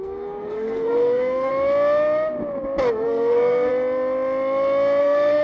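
Car engine accelerating, its pitch climbing steadily, then dropping at a gear change about two and a half seconds in and climbing again.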